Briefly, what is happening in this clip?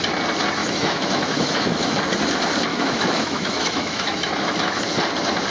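Diesel engine of heavy earthmoving machinery running steadily under load.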